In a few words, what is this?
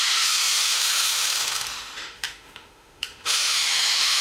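pencil sharpener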